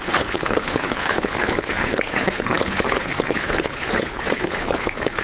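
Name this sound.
applause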